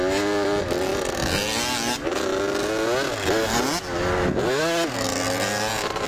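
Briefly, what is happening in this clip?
Two-stroke Kawasaki KX80 dirt bike engine, 80 cc single cylinder, heard from the bike itself as it is ridden, its pitch repeatedly climbing as the throttle opens and dropping off between bursts, over and over.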